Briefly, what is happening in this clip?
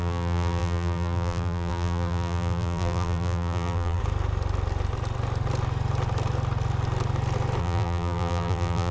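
Small motorcycle engine running under way, a steady low drone whose pitch shifts to a new level a few times as the rider changes speed.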